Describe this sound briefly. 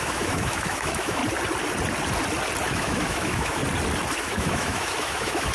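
Water rushing and gurgling through a breach in a beaver dam, steady throughout, with uneven low rumbles of wind on the microphone. Two sharp clicks stand out.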